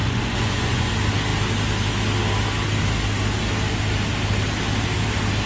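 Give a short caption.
TIG welding on a half-inch pipe joint: a steady low electrical hum under an even, constant hiss, without a break.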